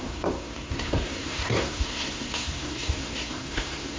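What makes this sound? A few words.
wooden spoon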